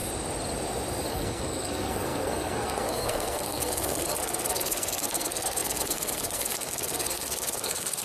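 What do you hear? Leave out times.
Sci-fi night ambience.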